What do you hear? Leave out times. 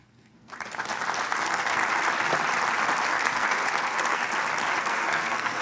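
Audience applauding in a lecture hall.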